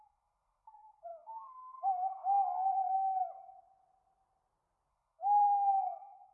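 Owl hooting: a few short hoots run into a long held hoot, then after a pause a second long hoot that drops in pitch at its end.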